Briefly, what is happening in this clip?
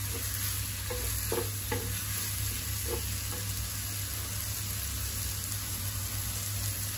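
Chopped spinach and fenugreek leaves sizzling in a hot nonstick pan of masala while a wooden spatula stirs them, with scattered taps of the spatula against the pan. A steady low hum runs underneath.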